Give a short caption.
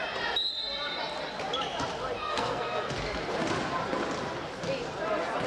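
A basketball being dribbled on a hardwood gym floor, over the steady chatter of spectators' voices.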